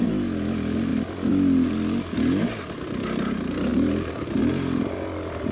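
Two-stroke engine of a Beta X-Trainer 300 dirt bike revving up and down in repeated throttle blips, about six times.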